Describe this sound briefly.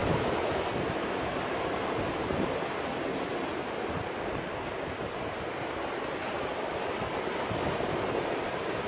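Surf breaking and washing over a rocky shore.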